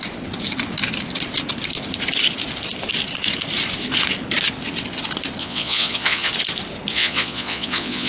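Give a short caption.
Small cardboard jigsaw puzzle pieces handled, slid and pressed together on a tabletop: irregular light clicks, taps and scrapes.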